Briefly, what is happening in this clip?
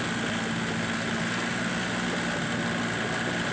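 Small Kubota tractor's diesel engine running steadily under load as it tows a rotary tiller through flooded paddy mud.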